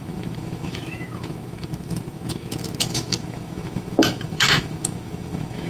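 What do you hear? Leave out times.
Small metal clicks and taps from handling the parts of an American Lock 1105 padlock.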